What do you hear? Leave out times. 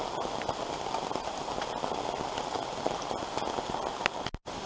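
Steady rain pattering on a tarp and woodland leaves, a dense hiss of small drop ticks.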